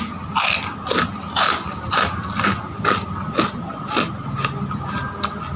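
Crunchy fried kerupuk cracker being bitten and chewed with the mouth: sharp crunches about two a second, loudest at first and growing fainter as the piece is chewed down.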